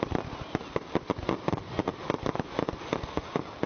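Fireworks display: a dense, rapid barrage of mortar launches and aerial shell bursts, several sharp bangs a second with crackling between them.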